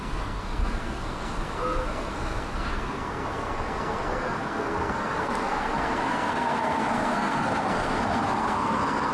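Outdoor street ambience with traffic noise; the sound of a passing vehicle builds over the second half and is loudest near the end.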